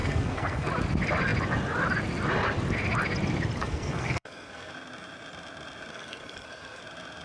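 A loud chorus of overlapping calls from waterside animals, with one sharp knock about a second in. The chorus cuts off abruptly a little past halfway and gives way to a quieter steady hum with faint constant tones.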